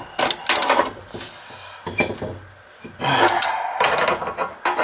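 A wrench and pliers clinking and scraping on the brass compression nuts of a 1-inch compression ball valve on copper pipe as the nuts are tightened. The sound comes in several short runs of metal clicks with pauses between.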